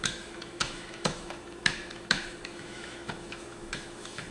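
Small handled pastry roller rolling biscuit dough out on a wooden cutting board: irregular light clicks and taps, about one or two a second, with a faint steady hum underneath.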